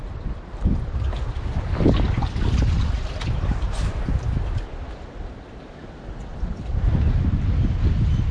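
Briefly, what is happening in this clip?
Gusty wind buffeting the microphone.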